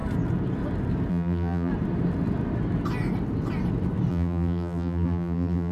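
Steady cabin noise of a Boeing 737-800 in flight, heard from a window seat: a constant low rumble of its CFM56 jet engines and the air rushing past the fuselage, with faint voices over it.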